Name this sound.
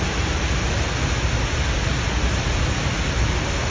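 ambient noise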